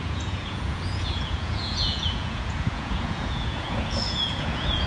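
Songbirds chirping repeatedly, short high calls scattered throughout, over a steady low rumble.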